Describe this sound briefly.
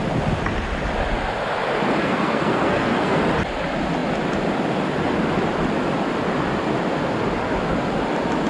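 Mountain stream rushing steadily over rocks, an even hiss, with a few light knocks of footsteps on the wooden planks of a suspension footbridge.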